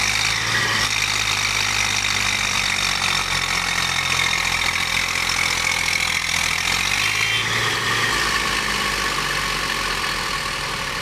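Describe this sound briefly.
Diesel engines of a JCB 3DX backhoe loader and a tractor running.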